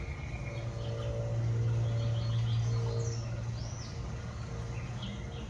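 A steady low hum with small birds chirping and twittering now and then over it. No sandhill crane calls stand out.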